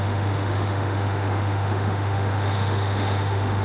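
Steady low hum over a constant background hiss.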